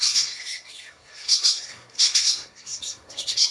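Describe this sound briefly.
Caged lovebirds calling.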